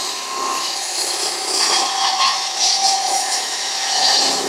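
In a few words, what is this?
circular saw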